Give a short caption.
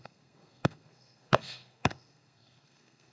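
A string of separate light knocks and taps of hands on a tabletop.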